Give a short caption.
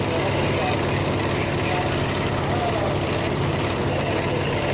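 MÁV class V43 electric locomotive standing under the wire with its pantograph raised, its transformer and cooling fans giving a steady low hum.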